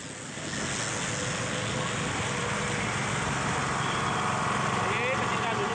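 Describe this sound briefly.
Honda GP160 single-cylinder four-stroke engine running steadily, driving a concrete vibrator's flexible shaft and poker.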